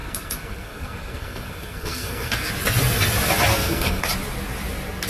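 A few faint, sharp clicks: a quick pair about half a second in, single clicks later on, and another quick pair near the end. A soft rustling hiss rises in the middle.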